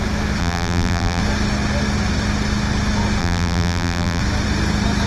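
Engine running steadily at idle: an even low drone with a constant hum that does not change.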